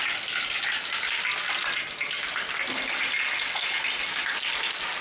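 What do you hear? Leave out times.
Hot oil tempering (baghar) of mustard seeds, sliced garlic and curry leaves sizzling and crackling, poured from the pan over spiced vegetables for pickle.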